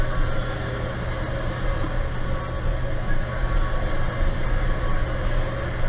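Room tone: a steady low hum with a faint hiss, and no distinct events.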